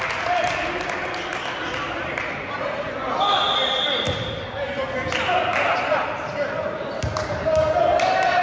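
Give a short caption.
Volleyball bounced several times on a hardwood gym floor.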